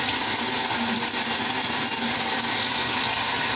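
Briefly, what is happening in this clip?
Bathroom tap left running into a sink, a steady rush of water.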